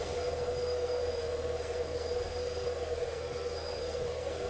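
Cessna 152's four-cylinder Lycoming O-235 engine running steadily at climb power, a steady drone heard from inside the cockpit.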